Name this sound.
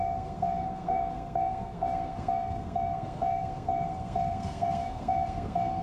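level crossing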